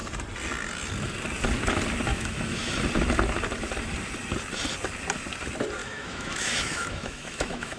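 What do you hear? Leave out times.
Electric mountain bike riding down a dirt forest singletrack: tyres running over dirt, roots and stones, with the bike rattling over the bumps and a low rumble.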